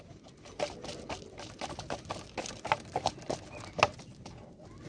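Helmeted guineafowl pecking seed from a plastic tub: irregular sharp taps and clicks of beaks on the plastic and the seed, the two loudest a little past the middle.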